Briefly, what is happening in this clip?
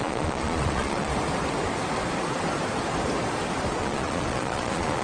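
Shallow river water rushing steadily over rocks and boulders in rapids.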